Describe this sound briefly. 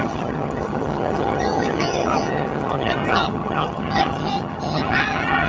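Rugby spectators shouting encouragement.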